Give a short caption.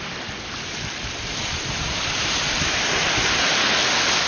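Small waves washing onto a sandy beach.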